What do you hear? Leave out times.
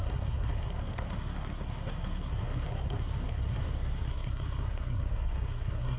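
Off-road UAZ 4x4's engine running steadily at low revs as the truck crawls forward, its front wheel climbing onto a concrete slab.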